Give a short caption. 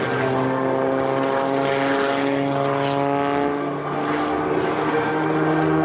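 Modified Pitts S-2B aerobatic biplane's piston engine and propeller droning steadily overhead.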